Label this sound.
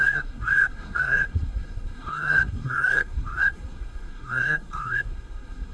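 whistling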